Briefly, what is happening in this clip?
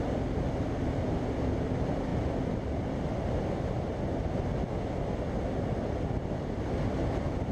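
Royal Enfield Continental GT 535's single-cylinder engine running at road speed under heavy wind rush on the camera microphone.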